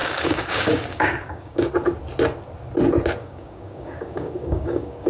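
Plastic packaging crinkling and rustling as it is taken off a new coffee maker, with scattered clicks and knocks from handling the machine; the sharpest knock is about three seconds in.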